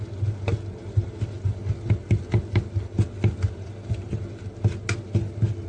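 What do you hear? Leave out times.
Wooden spatula stirring and scraping tomatoes and spices frying in oil in a clay pot, with frequent irregular clicks and knocks of the spatula against the pot over a light sizzle.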